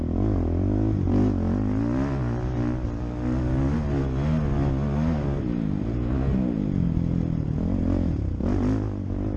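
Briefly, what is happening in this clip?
Motocross bike's engine being ridden hard on a dirt track, its pitch climbing and falling again and again through the gears.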